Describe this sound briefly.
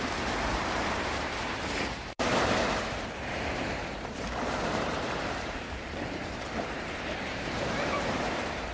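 Small waves breaking and washing up onto a sandy beach, the surf swelling and easing, with wind rumbling on the microphone.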